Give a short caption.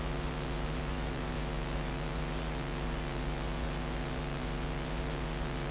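Low, steady electrical mains hum with a buzzy row of overtones over a layer of hiss.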